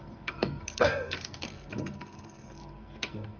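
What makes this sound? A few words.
object handling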